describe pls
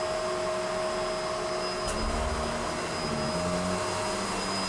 Sound effects > Objects / House appliances
MACHAppl-Blue Snowball Microphone Vacuum Cleaner, On, Running, Vacuuming, Off Nicholas Judy TDC
A vacuum cleaner turns on, running, vacuuming and turns off.
Blue-brand, Blue-Snowball, run, turn-off, turn-on, vacuum